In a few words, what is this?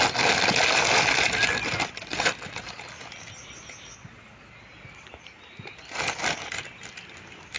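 plastic bag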